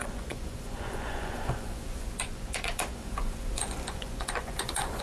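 Scattered light clicks and taps of a brass .30-06 case and a copper bullet being handled and set in a Hornady single-stage reloading press while a bullet is seated. The clicks come closer together in the second half.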